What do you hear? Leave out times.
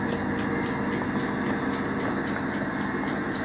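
Electric oven running: a steady hum with fan-like noise and a faint, regular ticking over it.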